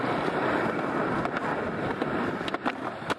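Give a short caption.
Skateboard wheels rolling on concrete, with sharp clacks of the board popping and landing and the scrape of a grind on a bench edge.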